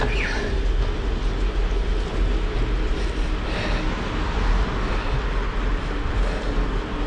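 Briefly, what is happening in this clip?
Steady wind rumble on the microphone of a camera riding on a moving bicycle.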